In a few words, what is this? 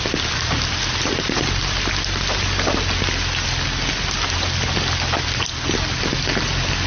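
rain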